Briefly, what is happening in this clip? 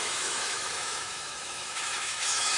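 Oxy-fuel cutting torch hissing steadily as it cuts through the steel frame of a soil screener.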